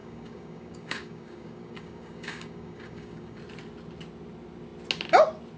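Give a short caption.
Light clicks of fingernails on a plastic compartment pack as a nut is picked out of it, over a steady low hum.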